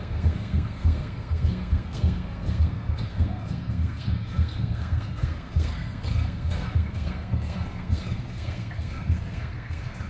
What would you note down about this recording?
Temple festival festivals, Fireworks sound, traffic sound, Binaural recordings, Sony PCM D100+ Soundman OKM II